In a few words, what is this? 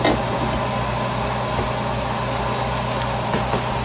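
transmission housing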